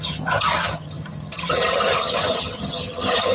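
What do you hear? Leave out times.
Aluminium cooking pot and its lid clinking and scraping in scattered short knocks and clatters as the lid is handled and set on the pot.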